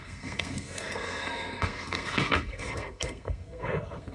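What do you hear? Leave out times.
Scattered light taps and clicks with a short rustle between them.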